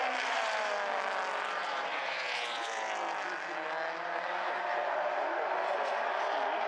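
Several four-cylinder mini stock race car engines running together on track, their pitches rising and falling as the cars accelerate and lift. The engine note dips about two and a half seconds in, then climbs again.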